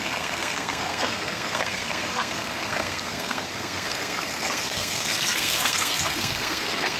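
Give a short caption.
Steady rain falling on wet pavement.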